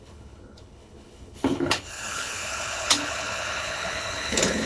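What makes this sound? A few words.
wood lathe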